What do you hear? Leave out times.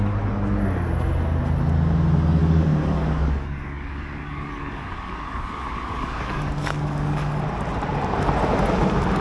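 Motor vehicles passing on a road.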